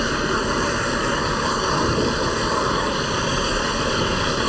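Peppercorn A1 Pacific steam locomotive running at high speed, heard inside its cab: a steady rushing noise of the engine, wheels and wind, with no separate beats standing out.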